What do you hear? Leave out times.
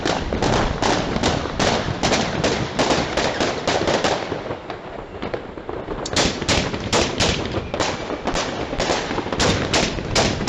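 Fireworks going off in rapid succession.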